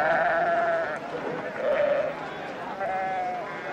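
Sheep bleating: three wavering calls, the first about a second long, then two shorter ones.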